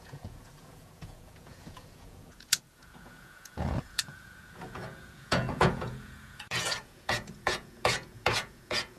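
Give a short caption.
Spoon stirring custard in a small metal saucepan on a gas hob, scraping and knocking against the pan.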